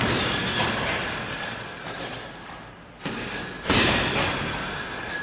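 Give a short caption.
Punches and kicks landing on a hanging heavy bag.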